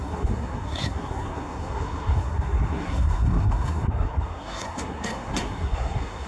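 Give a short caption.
Low, uneven rumble of wind on the microphone.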